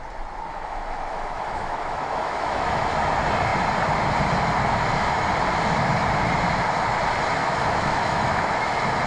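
Hokkaido Shinkansen train running past at speed as it leaves the Seikan Tunnel: a loud, continuous rushing noise that fills out and deepens about one and a half seconds in.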